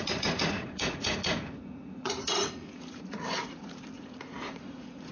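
A wire whisk beating buttermilk into mashed potatoes in a stainless steel saucepan. For about two seconds its wires tick against the pot at about six strokes a second, then there is a louder knock about two seconds in, followed by softer, wetter stirring.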